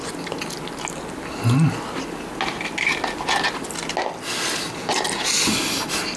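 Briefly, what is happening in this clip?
Close-up eating sounds: potato crisps crunched and chewed.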